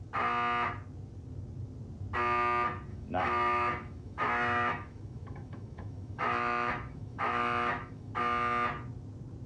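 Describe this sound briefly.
Mechanical fire alarm horns blaring in the temporal-three pattern, set off by a pulled pull station.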